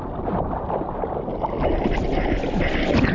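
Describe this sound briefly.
Water rushing and splashing against a surfboard as a surfer paddles, picked up by a GoPro close to the water.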